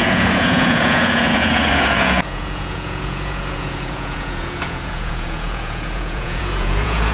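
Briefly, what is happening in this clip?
Ford Everest's diesel engine working hard under load up a rocky climb, its wheels spinning and scrabbling on loose dirt and stones.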